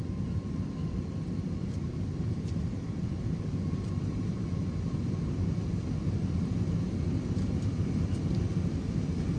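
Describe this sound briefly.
Airbus A321 cabin noise during the climb after take-off: a loud, steady low rumble of the engines and airflow.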